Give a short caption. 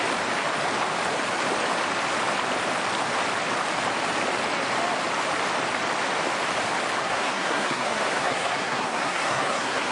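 Fast mountain stream rushing steadily over rocks and small cascades, a constant even wash of water noise.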